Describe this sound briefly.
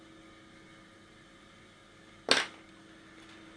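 Steady low electrical hum from equipment in a small room.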